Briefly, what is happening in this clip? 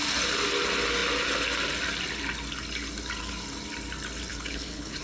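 Tap water running in a thin stream into a white sink basin and splashing beside the drain.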